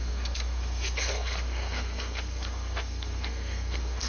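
Close-miked eating: chewing of yaki udon, with scattered small wet mouth clicks and one sharper click near the end, over a steady low electrical hum.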